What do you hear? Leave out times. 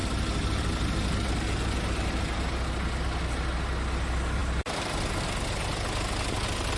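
Scania R Euro 6 tractor unit's diesel engine idling steadily.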